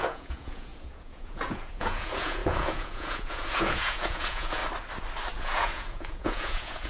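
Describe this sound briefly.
A plastic laminate-floor-sample scraper scrapes factory rust inhibitor, loosened with WD-40, off a bare cast iron saw table in rapid, even strokes.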